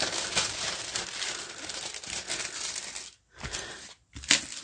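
Clear plastic protective film on a diamond painting canvas crinkling as it is peeled back off the sticky canvas and smoothed down again by hand. The crackling goes on for about three and a half seconds, then drops to a few short rustles.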